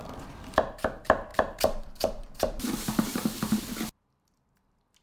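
A run of about eight evenly spaced knocks of a knife chopping on a wooden cutting board. Then diced vegetables and tomato paste sizzle in a frying pan, stirred with a spatula, until the sound cuts off suddenly a little past halfway.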